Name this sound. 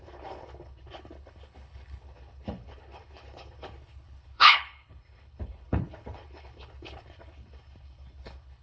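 dog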